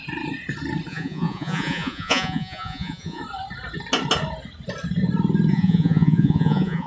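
Mutton liver and masala bubbling and sputtering in hot oil and liquid on a large flat iron tawa, with a few sharp metal clinks. The bubbling grows louder for about two seconds around four and a half seconds in.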